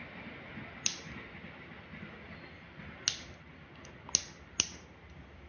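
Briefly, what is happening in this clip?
Five sharp clicks from a padlock's brass-and-steel lock cylinder being handled and taken apart by hand.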